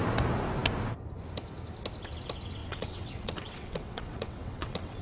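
Street traffic noise for about the first second, then a hammer tapping lightly and quickly on a metal frame set in a block wall, about three strikes a second.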